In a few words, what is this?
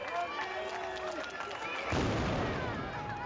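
firecracker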